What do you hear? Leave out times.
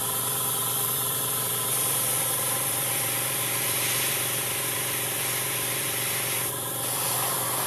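Airbrush compressor running with a steady hum while the airbrush hisses, the hiss swelling as paint is sprayed onto the model.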